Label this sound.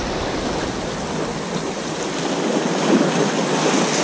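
ocean waves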